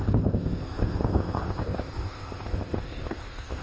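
LiAZ-5292.60 city bus's diesel engine accelerating as the bus pulls away from a stop, a loud low rumble, with wind buffeting the microphone.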